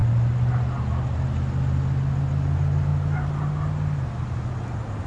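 Car engine idling with a steady low hum.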